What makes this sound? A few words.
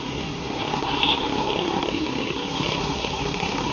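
hippo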